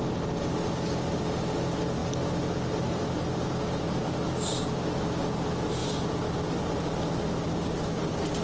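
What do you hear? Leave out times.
Cummins ISC inline-six diesel engine of a 2002 Blue Bird transit bus idling, heard from inside the cabin.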